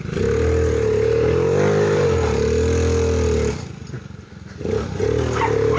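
Small quad bike engine revving as it is ridden through mud, its pitch rising and falling, dropping almost to nothing around four seconds in and then picking up again. A few brief high squeaks about five seconds in.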